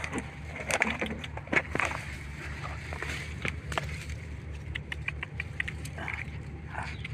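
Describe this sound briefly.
Dry palm fronds rustling and crackling as they are pushed aside and handled, with sharp snaps scattered throughout, over a steady low hum.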